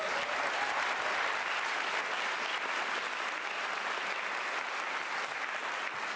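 Audience applauding steadily, sustained clapping from a full room at the close of a talk.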